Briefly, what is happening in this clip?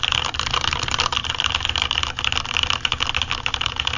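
Fast typing on a Varmilo Summit mechanical keyboard.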